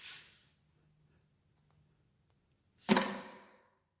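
Matches being struck to light candles. A soft, brief hiss comes at the start, then a sharper, louder strike about three seconds in that flares and fades over most of a second.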